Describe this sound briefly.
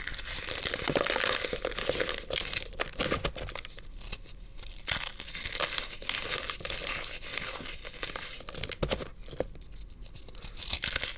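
Reformed blocks of baking soda, cornstarch and gym chalk crushed by hand: a continuous crumbly crunching and crackling with a few louder cracks scattered through.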